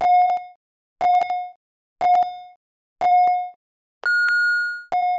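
Workout interval timer's countdown beeps: a short mid-pitched beep about once a second, then a longer, higher beep about four seconds in, followed by one more short beep as the timer reaches 'go'.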